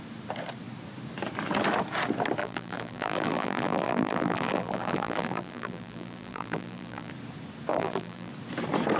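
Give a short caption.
Takeout packaging being handled: a clear plastic food-container lid crinkling and a paper takeout bag rustling, in irregular bursts with small clicks.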